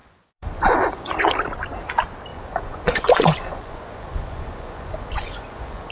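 Water splashing and sloshing in a few short bursts, the loudest about three seconds in, followed by faint drips and small ticks.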